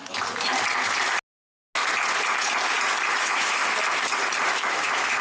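Audience applauding, a dense sustained clatter of many hands clapping, louder than the talk around it. The sound cuts out completely for about half a second near one and a half seconds in, then the applause carries on.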